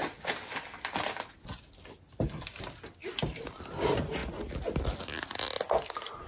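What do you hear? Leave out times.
Wooden spatula stirring and scraping a thick, sticky green-pepper miso around a stainless steel pot as it is reduced over the heat.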